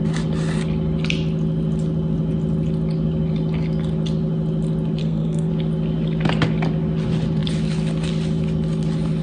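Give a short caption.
Someone eating fried chicken wings close to the microphone: scattered crunchy bites and chewing over a steady low hum.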